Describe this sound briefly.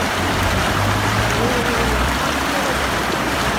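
Shallow mountain river rushing steadily over rocks and riffles.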